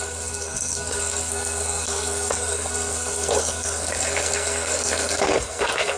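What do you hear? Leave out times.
Hard plastic toy fruit pieces clattering and knocking into a plastic toy sink in short bursts.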